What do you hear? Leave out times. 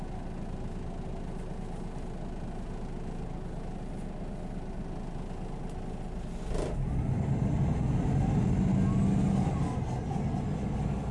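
MAN NG 313 CNG articulated city bus, natural-gas engine with a Voith automatic gearbox, idling steadily.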